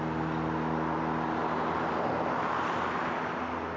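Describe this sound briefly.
A road vehicle going by.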